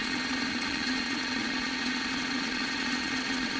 Sound effects > Objects / House appliances
COMAv-Samsung Galaxy Smartphone, MCU VCR, Rewinding VHS Tape, Fast to Slow, Eject, After Video Ends Nicholas Judy TDC
A VCR automatically rewinds a vhs tape from fast to slow after video ends, followed by a VHS tape ejecting.